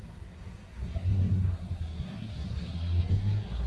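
A motor vehicle driving past: a low engine rumble comes in about a second in and holds, with a faint hiss of tyre noise swelling and fading over it.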